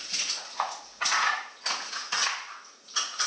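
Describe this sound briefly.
Clatter of kitchen utensils and cookware: many short, irregular knocks and clinks.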